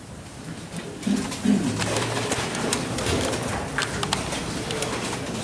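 A room of people sitting back down on wooden-framed chairs: creaking, knocking and shifting of the chairs with clothing rustling. It begins about half a second in and grows busier, with a few brief low squeaks or murmurs.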